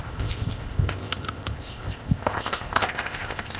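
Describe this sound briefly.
Close-up chewing of a crisp bite of unripe green mango: quick crunches with wet mouth clicks and smacks.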